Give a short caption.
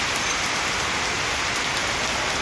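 Heavy rain pouring onto a flooded street: a steady, dense hiss of rain hitting water.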